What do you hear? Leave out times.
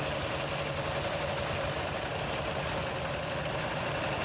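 Several single-cylinder two-stroke diesel tractors chugging past one after another, their slow single-cylinder knock steady and unbroken.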